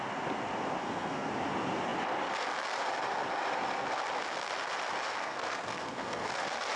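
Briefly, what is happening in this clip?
Category 5 hurricane wind with driving rain, rising and falling in gusts, with wind buffeting and crackling on the microphone.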